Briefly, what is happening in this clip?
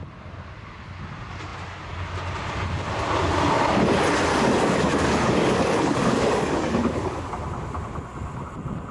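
A train passing the camera on an electrified main line.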